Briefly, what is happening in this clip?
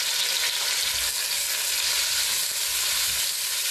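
Sliced onions sizzling in hot oil in a stainless steel pot, a steady hiss.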